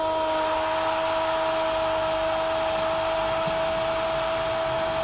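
Football TV commentator's long, held cry of "gol" on one steady note, marking a goal, over the noise of the stadium crowd.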